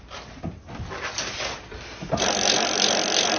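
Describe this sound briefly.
Plastic soft-bait packages crinkling and rustling as they are handled and hung on metal pegboard hooks, with scattered light clicks and one dull thump.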